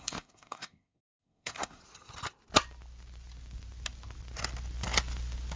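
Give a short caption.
Irregular sharp clicks and taps in short runs, broken by brief silences.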